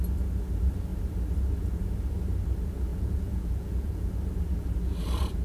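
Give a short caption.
A vehicle engine idling, a steady low rumble heard from inside the stopped vehicle's cab.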